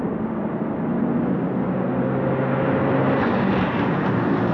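Bentley Continental GT3 race car's 4.0-litre twin-turbo V8 running as the car approaches, the engine note growing louder over the last couple of seconds.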